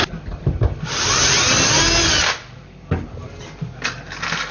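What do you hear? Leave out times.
Cordless drill running into a wooden wall rail: one run, a few short trigger spurts.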